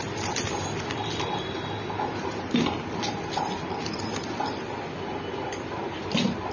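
Stationery being handled and set down on a box lid: a ruler in a plastic sleeve and pens laid down, with light rustling and small clicks. Two sharper taps, about two and a half seconds in and near the end.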